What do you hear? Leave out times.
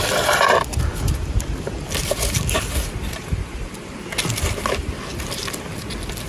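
Grilled trout being worked off wooden stick skewers onto a wooden tray by hand: several short bursts of scraping and crackling handling noise.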